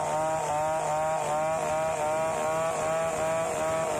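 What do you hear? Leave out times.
Large two-stroke chainsaw, a Stihl 070-type, ripping lengthwise through a wadang hardwood log at high revs.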